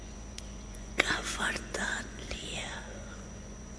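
A woman's soft, whispered speech close to the microphone, starting about a second in after two faint clicks and trailing off before the end. A steady electrical hum and a thin high whine run underneath.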